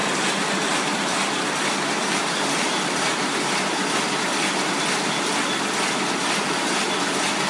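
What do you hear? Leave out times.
Nanjiang HD-330 roll-fed square-bottom paper bag machine running steadily in production, a loud, even mechanical noise from the machine as it turns out kraft paper bags.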